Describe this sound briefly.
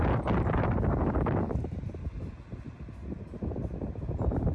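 River water splashing and sloshing in irregular bursts around hands holding a salmon in the shallows, with wind buffeting the microphone.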